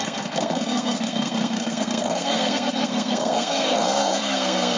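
Two-stroke moped engine running through its repaired Polini expansion-chamber exhaust. It holds a steady speed for about three seconds, then is revved up and let fall and revved again near the end.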